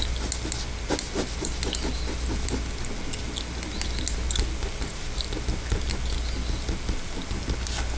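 Gum chewing close to the microphone: irregular soft mouth clicks and smacks over a low steady hum.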